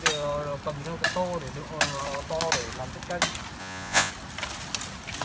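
Dry branches cracking as they are broken up for firewood: a run of about five sharp snaps, roughly one every three-quarters of a second, with rustling of twigs between them.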